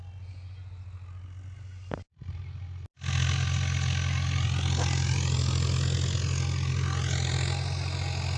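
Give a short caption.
Tractor engine running steadily in a field.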